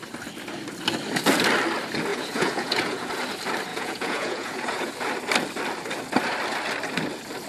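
Irregular splashes and sloshing of water in a plastic kiddie pool as a boxer dog paws and stamps at it.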